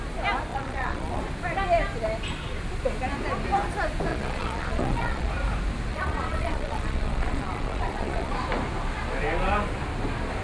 湯圍溝溫泉公園, Jiaosi Township - Hot Springs Park
walking in the Hot Springs Park
Zoom H6 XY mic+ Rode NT4
Yilan County, Taiwan, 17 July 2014